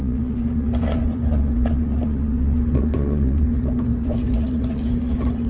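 Steamed blue crab being picked apart by hand: scattered faint cracks and clicks of shell, over a steady low hum.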